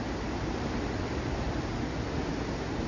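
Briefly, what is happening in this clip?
Churning white water of a cruise ship's wake.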